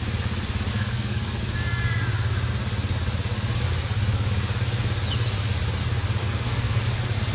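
Steady low rumble of an idling engine, with a few faint high chirps about two and five seconds in.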